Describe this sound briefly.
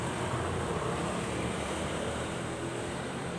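Road traffic.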